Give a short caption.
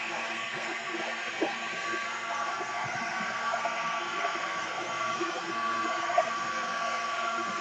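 Handheld craft heat tool blowing steadily to dry wet paint on a paper page: a rush of air with a steady high whine from its fan.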